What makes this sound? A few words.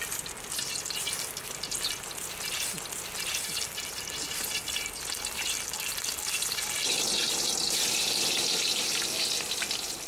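cooking fire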